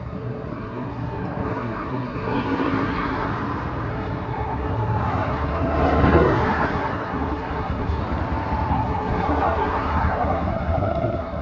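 Street traffic: vehicles passing, loudest about halfway through, with a whining tone that falls in pitch near the end.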